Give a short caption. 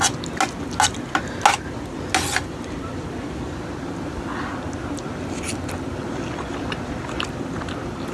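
A steel spoon clinking and scraping on a steel plate of rice and chaap: about seven sharp clicks in quick succession.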